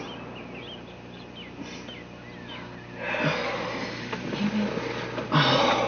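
A man breathing hard in pain, with wheezing, hissing breaths and short low groans, starting a little past halfway and swelling again near the end. Faint high chirps sound in the first half.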